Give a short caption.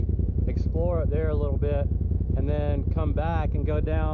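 People talking over the steady low drone of a Polaris RZR turbo side-by-side's engine running without revving.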